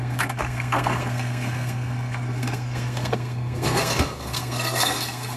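Recyclables clattering and clinking as blue recycling carts are tipped by hand into a split rear-loader garbage truck's hopper, over the truck's steady diesel idle. The loudest clatter comes near the end.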